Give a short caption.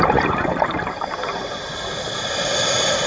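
Scuba diver breathing through a regulator underwater: short hissing inhalations alternating with louder bubbling rushes of exhaled air, about four breaths.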